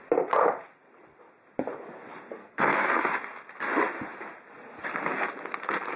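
Plastic packaging being handled, crinkling and crackling in irregular bursts along with rustling cardboard; the loudest stretch starts about two and a half seconds in.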